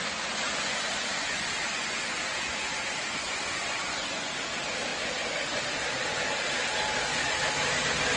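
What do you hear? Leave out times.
Model freight trains running on the layout's track: a steady rumble of wheels and motors.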